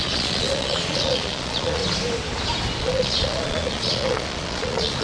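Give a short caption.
Songbirds singing in a spring morning chorus: many overlapping short, high phrases.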